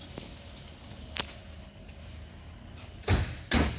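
A door on a 1967 Chevrolet Chevelle SS shut with two heavy thumps about half a second apart, near the end, over a low steady rumble.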